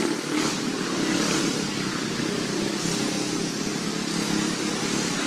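A steady engine hum, level throughout with no distinct events.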